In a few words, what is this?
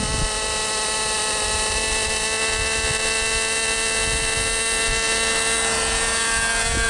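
model helicopter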